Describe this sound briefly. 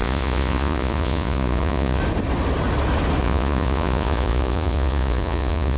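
Freight train tank cars rolling past at speed on the near track: a loud, steady rumble of steel wheels on rail, with the clickety-clack of wheels over rail joints standing out now and then.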